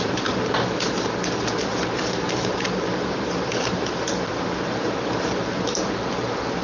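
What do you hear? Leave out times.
Tarot cards being handled and laid out.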